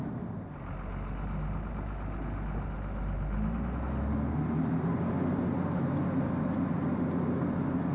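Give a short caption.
Excavator's diesel engine running hard under load, heard from inside the cab, as the machine pushes a log truck up a soft grade.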